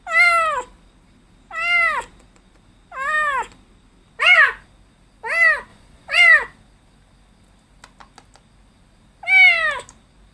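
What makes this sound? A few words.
kitten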